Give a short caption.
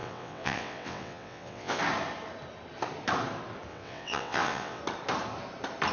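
Squash rally: the ball is struck by rackets and cracks off the front and glass walls, each hit echoing round the hall.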